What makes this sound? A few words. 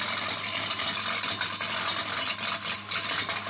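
woodworking machine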